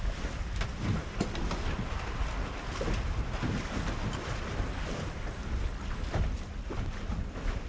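Wind buffeting the microphone and water rushing along the hull of a 19-foot Flying Scot sailboat sailing fast through a light chop, with a short slap of water against the hull now and then.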